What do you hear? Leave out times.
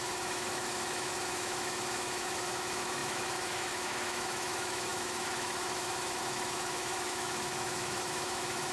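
Sugar-coating machine running with a steady mechanical hum, under the hiss of compressed air driving the spray gun's nozzle as it atomizes coating liquid into the pan.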